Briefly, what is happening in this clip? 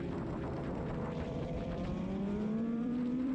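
Sportbike engine running hard at high revs, heard onboard at speed with wind rush over it. The engine note holds fairly steady, wavers.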